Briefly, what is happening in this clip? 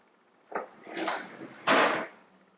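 A kitchen cabinet drawer being shut.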